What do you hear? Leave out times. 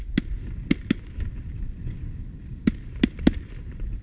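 Fireworks display.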